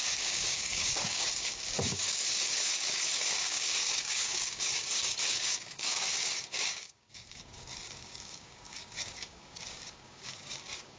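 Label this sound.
sizzling food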